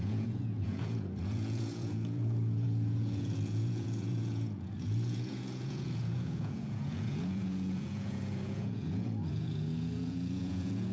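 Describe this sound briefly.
Demolition-derby minivan engines revving hard, their pitch rising and falling again and again as the vans accelerate, back up and ram one another.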